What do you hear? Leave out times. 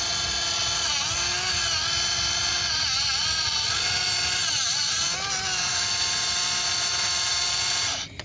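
Small electric motor on a homemade toy tractor whining through its belt drive, its pitch wavering and sagging as the blade pushes dirt. It cuts out briefly a few times.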